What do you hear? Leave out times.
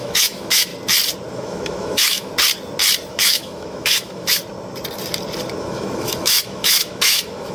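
Hammer blows on hot steel at the anvil as a butcher's hook is shaped over the horn.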